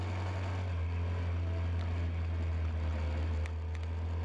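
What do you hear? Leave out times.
1972 BMW R75/5 750 cc air-cooled boxer twin engine running hard under race load, heard from on board the bike over steady wind rush. Its note jumps abruptly several times, with slower rises and falls between.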